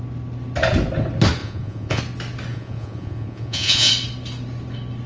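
Two-handed slam dunk on a mini over-the-door basketball hoop: a sharp clattering bang about a second in, as the rim and backboard rattle against the door. A few lighter knocks follow, then a brief rattle near the end.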